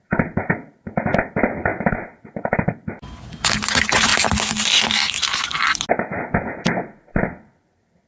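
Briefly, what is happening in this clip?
Car tyre rolling slowly over small brittle objects and crushing them: runs of sharp cracks and crunches.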